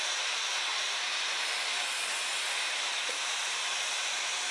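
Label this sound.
vacuum lifter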